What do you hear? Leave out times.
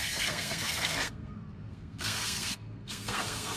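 Aerosol brake cleaner spraying through its straw onto greasy hydraulic fittings, in about four hissing bursts with short pauses between.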